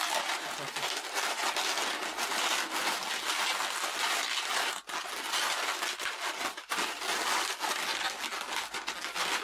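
Inflated latex 260 modelling balloons being pressed and twisted in the hands, rubbing against each other and the fingers. It makes a continuous crinkly friction noise full of small clicks.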